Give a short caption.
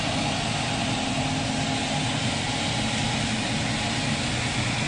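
Steady low mechanical hum of a ship's onboard machinery, heard from inside a lounge on board.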